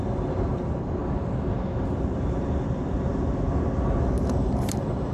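Steady engine drone and road noise of a semi-truck cruising on the highway, heard from the cab, with one sharp click about four and a half seconds in.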